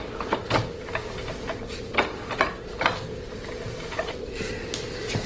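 A metal hand tool set down with a clatter, then scattered light metallic clicks and knocks from working the bare Ford C6 transmission by hand on the bench while the band clearance is checked, over a steady low hum.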